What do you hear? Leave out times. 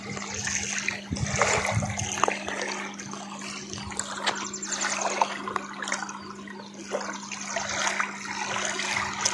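Small reservoir waves lapping and splashing on a stony shore, with a faint steady hum underneath.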